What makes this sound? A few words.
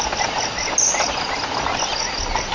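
water splashing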